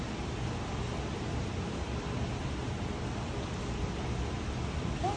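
Steady, featureless room noise, a low even hiss and hum, with a short sharp click shortly before the end.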